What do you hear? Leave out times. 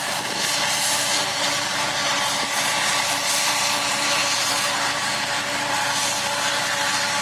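Two EMD diesel road locomotives, an SD70ACe and an SD70M, passing at the head of a freight train with a steady engine drone.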